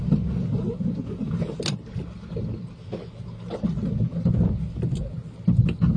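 Fishing boat's engine running with a low rumble, with scattered short knocks and bumps throughout.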